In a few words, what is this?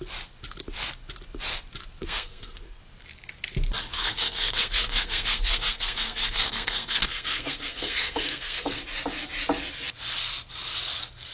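heat gun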